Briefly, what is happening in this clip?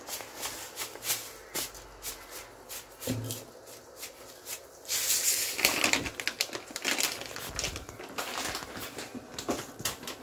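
Plastic seasoning packet crinkling as it is handled and shaken over the pot. Scattered clicks and rustles run throughout.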